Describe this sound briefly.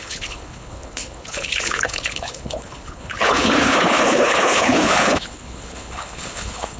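Water splashing and trickling in uneven bursts as a clay bowl of grubs is rinsed and sloshed in a shallow stream.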